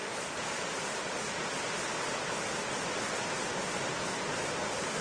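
Wide, tiered river waterfall pouring a large volume of water over rock ledges into a pool below: a steady, unbroken rush of falling water.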